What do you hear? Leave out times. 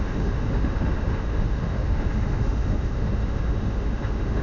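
Narrowboat's diesel engine idling, a steady low rumble while the boat lies temporarily tied up at the bank.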